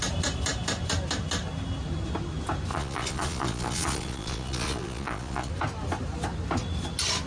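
Quick runs of sharp metallic clinks and taps from a serving spoon or ladle striking steel vessels and plates, coming in three bursts, over a steady low background hum.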